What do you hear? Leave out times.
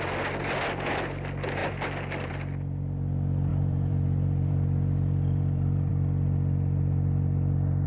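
Small forklift's engine running steadily at an even pitch while it carries a raised load of timber planks.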